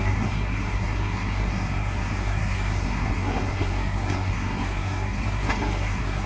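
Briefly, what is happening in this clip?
JCB 3DX backhoe loader's diesel engine running steadily under load while the backhoe digs.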